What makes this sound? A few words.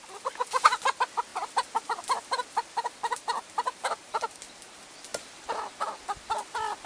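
chicken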